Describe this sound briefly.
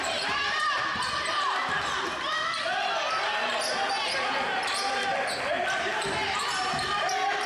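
Basketball bouncing on a hardwood court, with voices of players and spectators calling out throughout.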